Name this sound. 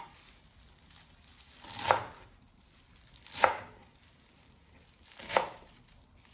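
chopping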